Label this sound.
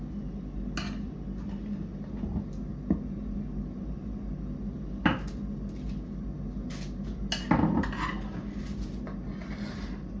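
spoon and pan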